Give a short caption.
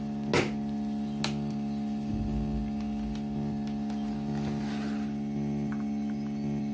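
Steady electrical mains hum from a homemade speaker's amplifier in AUX mode.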